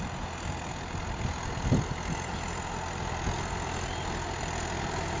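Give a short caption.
Mahindra 595 Turbo tractor's four-cylinder diesel engine running steadily under load as it drags a leveling board through a flooded paddy field.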